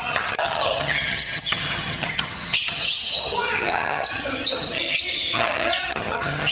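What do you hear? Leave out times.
Basketball game sound: a ball bouncing repeatedly on a hardwood gym floor, mixed with players' shouts and calls.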